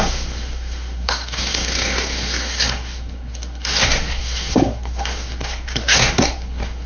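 Cardboard shipping case being opened by hand: its packing tape cut and torn, then the flaps pulled apart, giving scattered scrapes, tearing and cardboard knocks.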